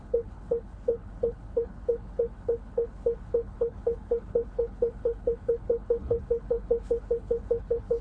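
A car's reverse parking-sensor chime, short beeps at a single pitch that speed up from under three to about four a second as the car backs closer to an obstacle.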